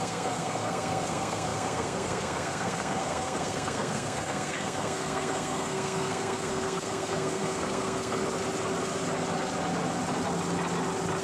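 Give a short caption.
Trommel screen running: electric motors and gear reducers turn the screening drum and drive the belt conveyors, with soil spilling off the discharge conveyor. A steady mechanical noise with a few steady hums, unchanging throughout.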